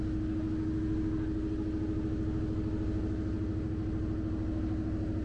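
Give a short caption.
Boat's engine running at a steady drone while under way, over the rushing noise of water and wind.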